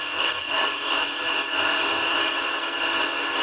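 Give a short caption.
Belt grinder running while a small wooden block is sanded against its abrasive belt, a loud steady grinding with a few held whining tones.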